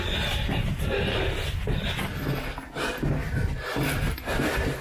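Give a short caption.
A man breathing hard as he moves stooped through a low, narrow tunnel, with irregular scuffing and rustling of his steps and clothing close to the microphone over a steady low rumble.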